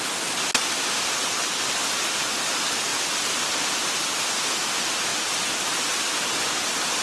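Swollen river rushing past, a steady loud hiss of fast-flowing water. A single short click about half a second in.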